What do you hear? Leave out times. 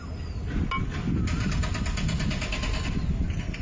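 Work on a car's front brake caliper.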